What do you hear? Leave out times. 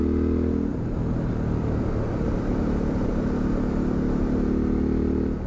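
Suzuki V-Strom 1050XT's V-twin engine on the road, its pitch climbing under throttle several times.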